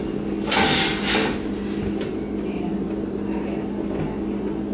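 Cookware handled on an electric stovetop: a brief scraping clatter about half a second in, over a steady low hum.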